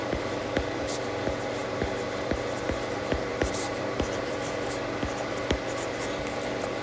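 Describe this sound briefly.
Stylus tapping and scratching on a tablet's glass screen during handwriting: a run of light ticks and short strokes over a steady background hum.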